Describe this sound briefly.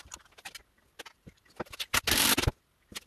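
Irregular clicks, taps and clinks of hand tools and metal parts being handled while a minibike is assembled.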